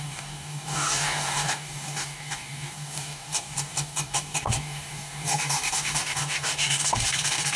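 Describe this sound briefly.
Paint marker tip scratching and tapping on paper in short strokes.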